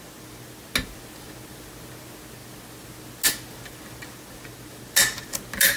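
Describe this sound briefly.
Scattered sharp metallic clicks and ticks of a steel lock pick working the pins inside a Zeiss Ikon TK5 cylinder as its standard pins are set.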